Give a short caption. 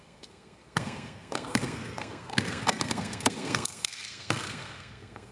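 Basketball dribbled on a hardwood gym floor.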